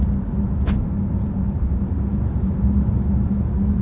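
Steady low rumble of a moving car heard from inside the cabin: engine and road noise, with one brief click about a second in.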